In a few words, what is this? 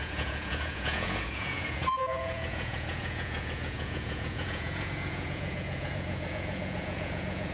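tractor engine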